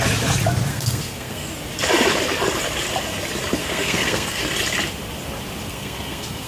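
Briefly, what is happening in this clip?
Water poured from a small container splashing into a basin, in two pours.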